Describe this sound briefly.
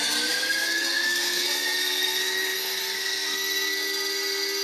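The X-axis power feed motor of a Warco WM18 milling machine drives the table along.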